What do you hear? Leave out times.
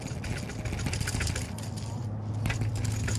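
A small motor running with a steady low hum.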